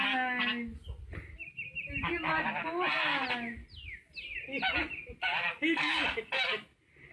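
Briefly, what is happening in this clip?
Domestic goose honking again and again, in calls that bend up and down in pitch, with a few short pauses between them.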